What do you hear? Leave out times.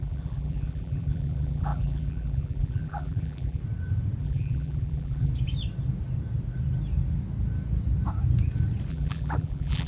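Steady, high-pitched insect trill, like crickets.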